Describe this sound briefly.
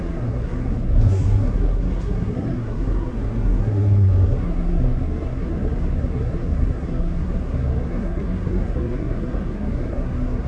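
Scania DC9 five-cylinder diesel engine of a Scania K230IB coach running steadily under way, a low drone with road rumble.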